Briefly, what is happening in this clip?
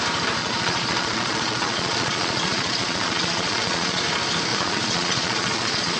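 A blue multipurpose chopper-grinder mill driven by an 8 hp diesel engine, running steadily and loudly as material is fed into its hopper to be ground to powder.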